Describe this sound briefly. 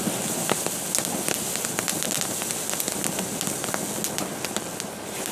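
Small stick fire in a wire pack-grill wood stove crackling, with frequent irregular sharp pops and snaps over a steady hiss.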